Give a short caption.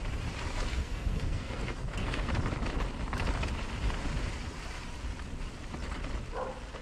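Wind rushing over the microphone on a fast mountain-bike descent, with a steady rumble of tyres on the trail.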